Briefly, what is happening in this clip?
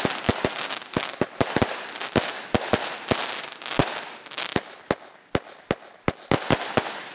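A 49-shot firework cake firing: a rapid, irregular run of sharp bangs as the shots launch and burst, with crackling between them.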